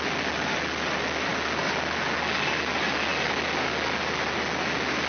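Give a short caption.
Diesel locomotive engine running close by: a loud, steady rumble and hiss that does not change.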